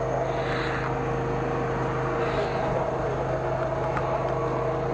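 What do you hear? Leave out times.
High-pressure drain jetter running steadily: a constant engine-and-pump drone with a held higher tone, as its hose clears a blocked sewer drain.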